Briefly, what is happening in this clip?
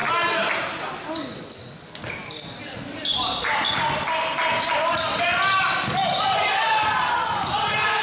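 A basketball dribbled and bouncing on a hardwood gym floor, with people's voices calling out across the gym.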